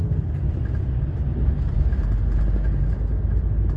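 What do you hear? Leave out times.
Highway coach's diesel engine heard from inside the cabin.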